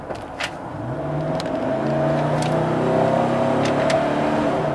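2014 Cadillac Escalade's V8 engine accelerating hard, heard from inside the cabin: from about a second in it grows louder and rises in pitch as the revs climb toward 4,000 rpm. A few faint clicks come through over it.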